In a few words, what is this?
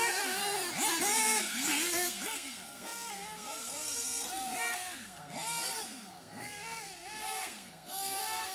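RC car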